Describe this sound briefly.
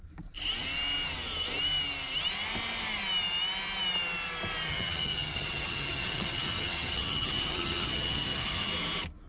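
Handheld power tool running in three long spells with short stops between, its whine holding steady at times and wavering up and down in pitch at others, and dropping away as it winds down near the first stop.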